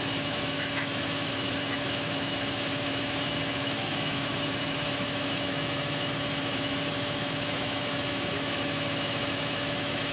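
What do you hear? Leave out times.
Toyota 2UZ-FE 4.7-litre V8 idling steadily, with no knock, just after its cam timing was reset following a spun camshaft sprocket.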